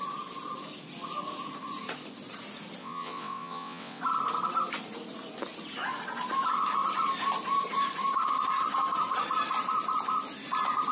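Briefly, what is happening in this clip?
Caged zebra doves cooing, several birds calling in turn.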